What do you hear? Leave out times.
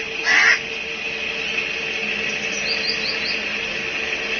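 House crows cawing.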